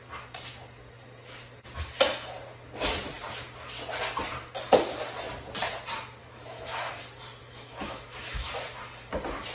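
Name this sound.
dog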